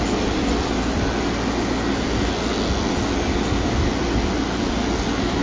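Electric dog-grooming equipment running steadily with a constant motor whir and low hum.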